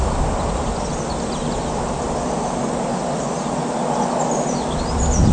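Wind buffeting the microphone, easing off after the start and gusting up again near the end, with a few faint high chirps of small birds.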